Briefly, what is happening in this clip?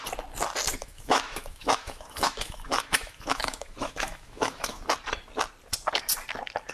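A person chewing and biting spicy pork and enoki mushrooms, a quick irregular stream of wet crunches and mouth clicks.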